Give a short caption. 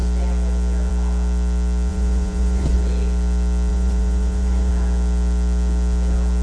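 Steady electrical mains hum, a constant low drone with overtones, on the sound system's recording. Faint, indistinct voices sit underneath it.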